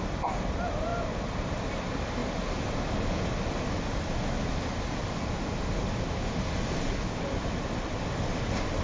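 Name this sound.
ocean waves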